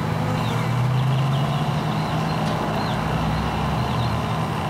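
Small birds chirping faintly in short repeated calls over a steady low hum, the hum swelling briefly about a second in.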